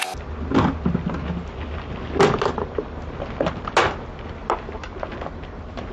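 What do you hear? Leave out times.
Plastic food containers cracking and snapping as a car tyre rolls over them, in several separate crushes of sharp cracks, over the low steady running of the vehicle's engine.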